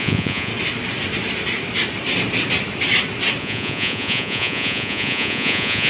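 Freight train of hopper wagons rolling slowly past, with a steady rumble of wheels on rail. There is a knock about half a second in, and a run of short, high-pitched squeaks and rattles from the wagons through the middle.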